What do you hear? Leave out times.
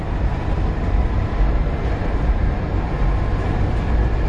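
Scania K230UB bus on the move, heard from inside the saloon: a steady deep rumble from the engine and road, with an engine and transmission note that rises and falls a few times and light rattles from the body and fittings.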